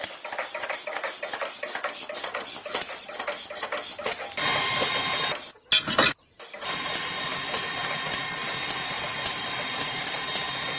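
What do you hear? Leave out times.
Small DC hobby motor running steadily with a high whine, spinning the drill rod of a toy borewell drilling rig into wet sand.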